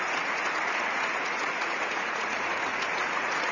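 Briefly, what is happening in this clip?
Congregation applauding steadily.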